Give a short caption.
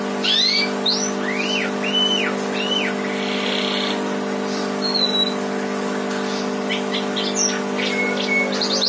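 Caged domestic canary singing in a house-sparrow style.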